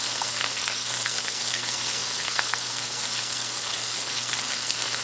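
Buttermilk-battered squirrel pieces deep-frying in hot oil in a cast-iron skillet: a steady sizzle full of tiny crackles and pops. A faint low hum runs underneath.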